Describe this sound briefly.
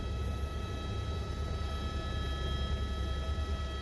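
Airbus AS350B3e helicopter heard from inside the cabin during lift-off: its single turbine gives a steady high whine over a heavy, low drone from the main rotor.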